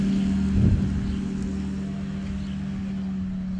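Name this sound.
ultralight aircraft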